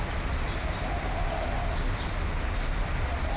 Morning in the park, Traffic Sound, Birds singing
Binaural recordings